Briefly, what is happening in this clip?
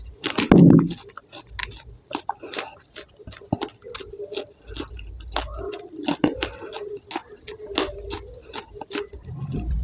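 A person chewing and crunching food.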